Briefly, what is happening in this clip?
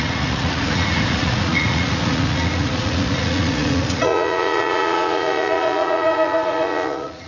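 CSX diesel freight locomotive sounding its multi-chime horn in the grade-crossing signal of two long blasts, a short one and a final long one, over the steady low rumble of the approaching train.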